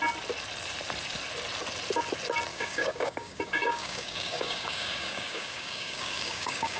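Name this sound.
stir-frying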